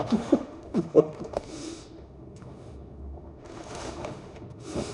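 A dog licking its lips and snuffling, with wet mouth sounds and short sniffs in the second half.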